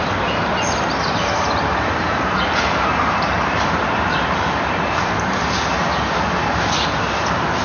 Prospect Park - Early Morning at Prospct Park